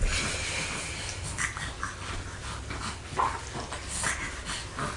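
Small snorts and breathing noises from young babies, a few short separate ones, with rustling of handling near the start.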